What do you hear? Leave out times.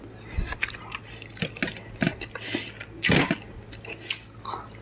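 Close-up chewing and mouth sounds of a person eating egg biryani by hand: irregular smacks and clicks with pauses between them.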